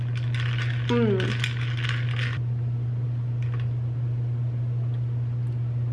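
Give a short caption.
A straw clinking and rattling against a drinking glass as an iced drink is sipped and stirred: a few single clinks.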